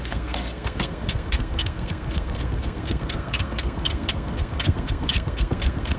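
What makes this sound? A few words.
tapping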